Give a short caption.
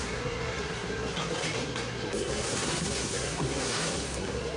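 Steady low room hum with a few light knocks and clicks scattered through it.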